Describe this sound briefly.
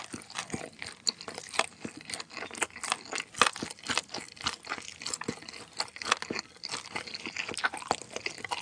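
Close-miked chewing with many sharp, irregular crunches, as of crispy roasted pork hock (schweinshaxe) skin being bitten and chewed.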